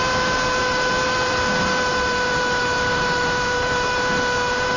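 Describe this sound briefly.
Electric motor and two-blade propeller of a small RC flying wing whining at a steady pitch over rushing air, recorded by a camera mounted on the wing.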